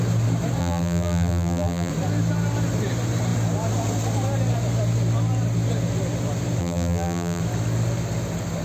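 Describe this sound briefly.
Diesel engine of a wheel loader running steadily, a low hum, with floodwater running through the street and voices in the background.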